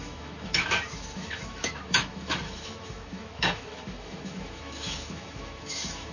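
Metal frying pans knocking and clattering as roasted coriander seeds are tipped out of them, with several sharp knocks in the first four seconds. Near the end, dry coriander seeds pour into a pan with a hissing rush.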